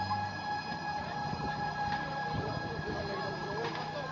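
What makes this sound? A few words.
siren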